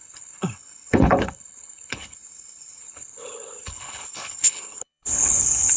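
Insects trilling steadily, with a few sharp knocks; the loudest, about a second in, is a double knock. Near the end the sound cuts briefly and a louder insect chorus takes over.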